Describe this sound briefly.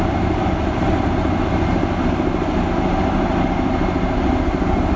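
Diesel engines of several LiuGong 6122E single-drum rollers (soil compactors) running steadily under load as the machines travel slowly together over the road base, a continuous heavy hum with a fast low flutter.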